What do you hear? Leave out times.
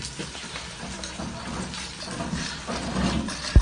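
Food preparation in a steel bowl: semolina and water poured in, scattered knocks of a wooden bowl and utensils against the steel.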